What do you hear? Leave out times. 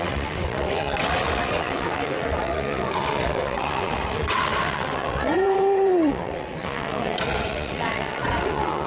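Pickleball paddles striking the plastic ball.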